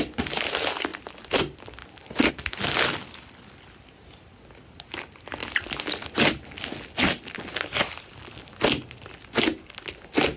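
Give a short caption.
Glossy slime studded with foam beads being squeezed and kneaded by hand, giving dense, irregular sticky crackles and pops, with two short pauses.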